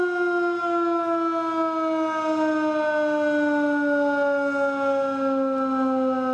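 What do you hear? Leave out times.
Erick outdoor warning siren on a water tower sounding the city's curfew signal.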